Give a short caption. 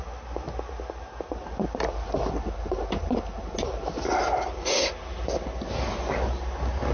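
Scattered light clicks and knocks of plastic car-interior trim and a wiring connector being handled, over a low steady hum.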